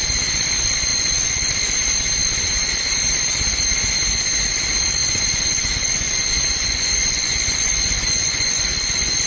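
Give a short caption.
Loud, steady hiss-like noise with several high, unchanging whining tones over a low rumble.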